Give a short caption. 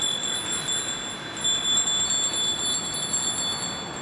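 A small hand bell rung continuously, its high ringing kept up with only brief dips, over the steady noise of city street traffic.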